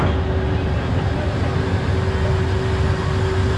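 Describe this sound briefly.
Icon launched roller coaster with its loaded train waiting on the launch track: a steady low hum with a held mid-pitched tone from the ride's machinery.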